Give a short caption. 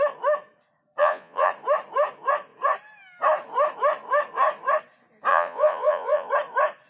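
Dog barking at a leopard in alarm.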